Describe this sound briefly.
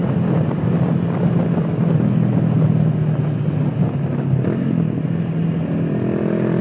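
Honda CBR500R's 471 cc parallel-twin engine running under way, heard from a microphone in the rider's pocket.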